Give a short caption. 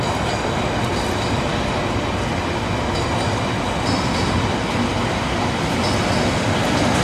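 Freightliner Class 66 diesel locomotive passing.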